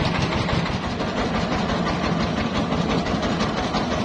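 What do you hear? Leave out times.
Homemade circular sawmill powered by a single-cylinder diesel engine: the diesel runs steadily throughout.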